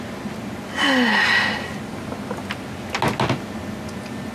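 A breathy sigh about a second in, then two sharp knocks about three seconds in as the clothes iron is set down on its heel on the table.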